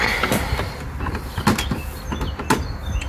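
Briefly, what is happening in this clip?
Toy Miele dishwasher being handled.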